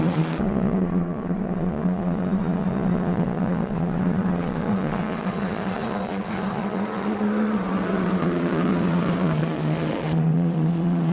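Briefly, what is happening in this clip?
Tatuus F4 T-021 Formula 4 cars' turbocharged 1.4-litre four-cylinder engines running hard on track. The engine pitch falls again and again and jumps back up each time, as the cars brake and downshift.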